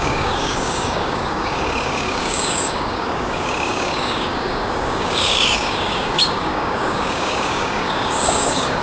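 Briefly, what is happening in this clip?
Wild birds singing short phrases over and over above a steady hiss.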